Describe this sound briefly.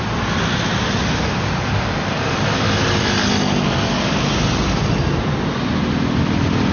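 Road traffic: cars and a van driving past one after another, engine hum and tyre noise swelling and fading several times.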